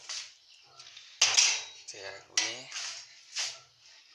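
Kitchenware clattering and scraping in a stainless steel sink: a series of knocks, the loudest about one and a half seconds in.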